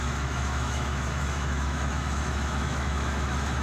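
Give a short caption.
Two-stroke Vespa auto-rickshaws and motorcycles running at speed together on a highway, over a steady low wind rumble on the microphone.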